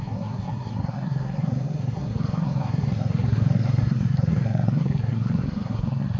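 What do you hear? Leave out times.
Engine of a passing motor vehicle.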